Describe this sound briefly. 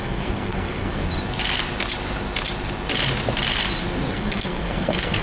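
Camera shutters clicking.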